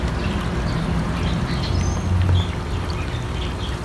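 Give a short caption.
Water trickling steadily from a small garden pond's spillway, with birds chirping now and then in short warbling trills.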